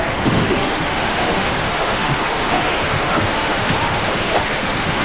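Steady splashing of many canoe paddles in the water from a large pack of canoes paddling together, with indistinct voices calling over it.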